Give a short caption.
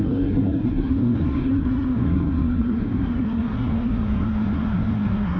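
Carbureted Yamaha YZF-R1's inline-four engine running under way at steady mid revs, its note slowly rising and falling.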